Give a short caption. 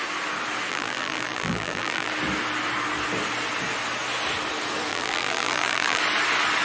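Shop vacuum running steadily, its floor nozzle sucking loose paint flakes off a scraped epoxy flake floor.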